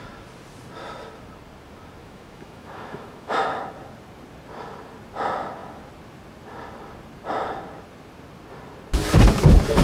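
A person breathing heavily in short gasps, about six breaths a few seconds apart. Near the end a sudden loud stretch of heavy thuds follows: footsteps coming down a staircase.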